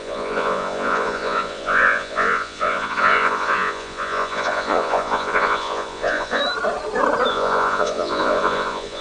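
Great cormorants calling: a continuous chorus of overlapping calls from several birds, many of them quick stuttering runs.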